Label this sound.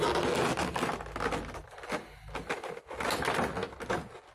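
plastic packaging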